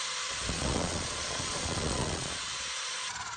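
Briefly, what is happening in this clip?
Rotary wire cup brush on a power tool scrubbing rust off the auger of an antique meat grinder: a steady, high scraping hiss over a motor whine.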